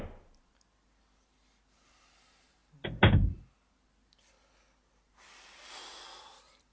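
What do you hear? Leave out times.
Heavy thuds on a wooden door.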